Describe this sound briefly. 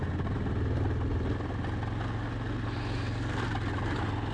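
Motorcycle engine running steadily at low speed while the bike rides a rough dirt track.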